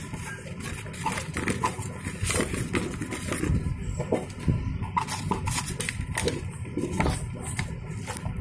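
Cardboard shipping carton and a phone's retail box being handled: irregular rustling, scraping and light knocks as the box is slid out of the carton and turned over.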